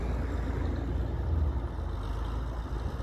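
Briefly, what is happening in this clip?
John Deere 4230 tractor's six-cylinder diesel engine running steadily as the tractor is driven slowly.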